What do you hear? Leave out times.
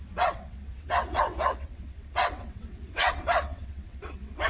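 A dog barking over and over, in quick runs of two to four barks with short pauses between.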